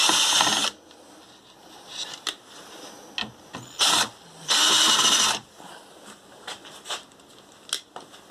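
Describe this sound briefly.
Einhell BT-CD 18-2 18-volt cordless drill/driver driving wood screws into a wooden board.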